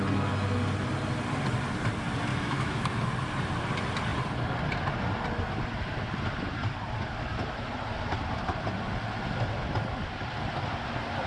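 Casey Jr. Circus Train running along its track: a steady rumble of the cars rolling, with occasional faint clicks.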